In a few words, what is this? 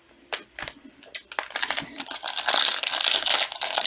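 card pack wrapper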